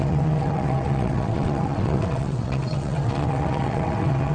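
Interior running noise of a largely original Porto heritage tram under way on street track: a steady rumble with a steady hum, and a higher whine that fades about one and a half seconds in and returns after about three seconds.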